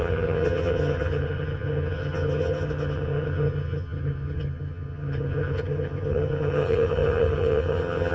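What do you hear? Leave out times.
Renault Clio Sport 2.0 182's naturally aspirated four-cylinder engine under racing load, heard from inside the cabin. Its pitch climbs and falls several times as the car accelerates and the revs drop.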